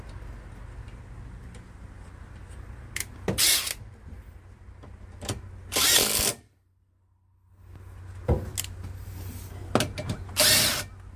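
A cordless power tool run in about four short bursts, each under a second, with a few sharp clicks between them, over a low steady hum. The sound cuts out almost completely for about a second partway through.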